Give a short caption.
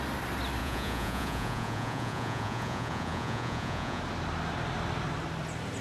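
Steady hum of road traffic from the street below.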